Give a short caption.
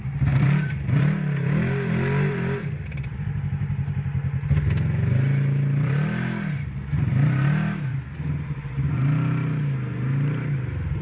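Side-by-side UTV engine running and revved again and again.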